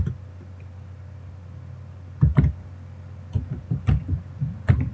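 Computer keyboard keys being typed: a scattered run of sharp key clicks, one near the start and a quicker cluster from about two seconds in.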